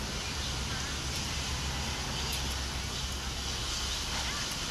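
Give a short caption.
Steady low rumble and hiss of background noise, with faint voices.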